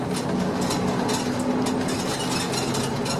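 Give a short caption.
Heuliez GX 417 city bus heard from inside the passenger cabin while driving: engine and drivetrain running steadily, with a whine that slowly rises and falls in pitch, and light rattling from the interior.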